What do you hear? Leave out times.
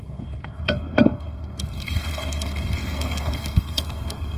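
Dark beer poured from two glass mugs into an Afghan cauldron.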